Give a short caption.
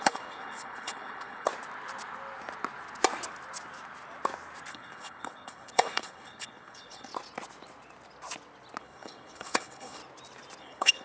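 Tennis rally on a hard court.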